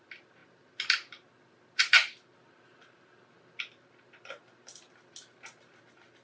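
Small precision screwdriver driving a screw into the plastic housing of a Datalogic Gryphon barcode scanner: a scattering of short clicks and scrapes, the loudest pair about two seconds in, then fainter ticks.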